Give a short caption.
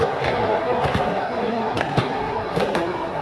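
Basketballs bouncing on a hard outdoor court, many sharp separate thuds through the whole stretch.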